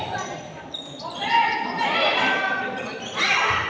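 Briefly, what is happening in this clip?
Volleyball rally in an echoing gym hall: the ball is struck again and again, with players calling out.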